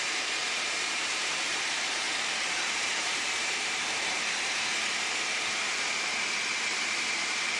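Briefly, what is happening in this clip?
Tecnam P92 Eaglet's engine and propeller running steadily in level cruise, heard inside the cabin as a constant drone with a faint steady hum over it.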